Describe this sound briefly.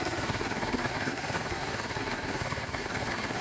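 Vertical frame saw (gang saw) running steadily, its reciprocating blades sawing through jabon logs in a rapid, continuous mechanical chatter.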